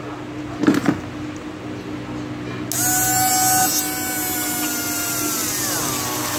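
Two light knocks, then a small 12 V DC water pump's motor starts with a high whine and hiss about two and a half seconds in. Near the end its pitch slides down and settles lower as it begins pushing water up the outlet tube.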